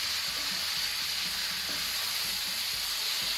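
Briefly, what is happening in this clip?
Raw chicken pieces frying over a high flame in a non-stick pan of onion and tomato masala, turned with a wooden spatula: a steady sizzling hiss.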